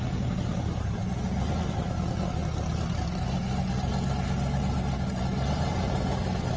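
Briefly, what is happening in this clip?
Stadium Super Truck race truck engines running, a loud, steady low engine drone throughout.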